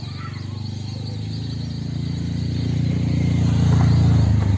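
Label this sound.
ambient hum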